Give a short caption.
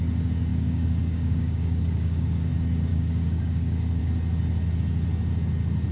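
Steady low drone of industrial plant machinery, even and unchanging throughout.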